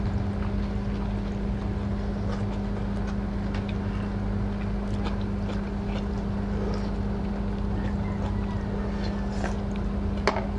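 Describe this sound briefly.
A steady low hum and rumble from a machine in the room, with scattered light clicks of a metal spoon against the pot and bowl and eating noises.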